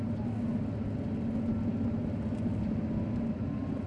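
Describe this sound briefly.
Caterpillar C13 diesel engine of an MCI D4500CL coach, heard from on board.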